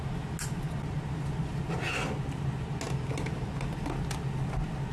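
Plastic Lego-compatible building bricks clicking as they are pressed and snapped together by hand: one sharp click about half a second in, a brief plastic rustle around two seconds in, then several lighter clicks. A steady low hum runs underneath.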